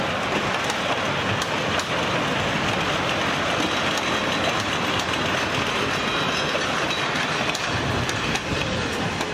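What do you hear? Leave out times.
Passenger coaches and a caboose rolling past, steel wheels clattering over rail joints in a steady clickety-clack.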